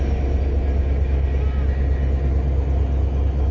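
Diesel-electric locomotive engine running with a loud, steady deep rumble as the locomotive rolls slowly along the platform.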